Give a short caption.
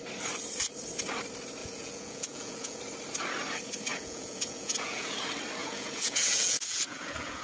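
Oxy-fuel cutting torch burning with a steady hiss as it cuts into a truck's steel chassis frame rail.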